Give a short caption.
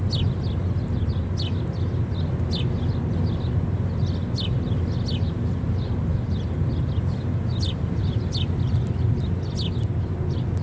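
Steady low rumble of a car driving at highway speed, engine and road noise. Many faint, short high ticks are scattered through it.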